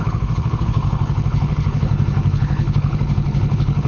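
Kawasaki Ninja 650's parallel-twin engine running steadily at low revs as the motorcycle rolls slowly along.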